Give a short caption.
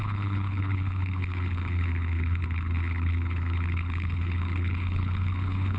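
Lambretta cut-down scooter's RB20 two-stroke single running at speed. The engine note falls and climbs several times as the throttle is opened and closed.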